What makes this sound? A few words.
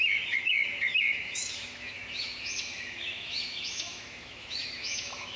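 spoon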